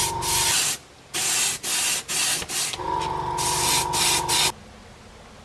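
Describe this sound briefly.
Airbrush spraying paint in long and short passes: a loud airy hiss that starts and stops many times as the trigger is worked, with a steady whistling tone during the longer passes.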